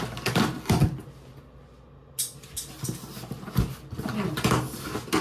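Cardboard shipping box being opened by hand on a countertop: packing tape picked and torn, flaps pulled open, with a series of sharp knocks and scrapes of cardboard.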